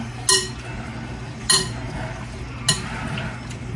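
A utensil stirring a bowl of diced fruit in orange juice, knocking against the bowl in three sharp clinks about a second apart, with soft stirring between them.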